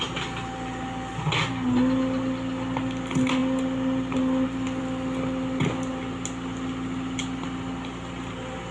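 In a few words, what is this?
excavator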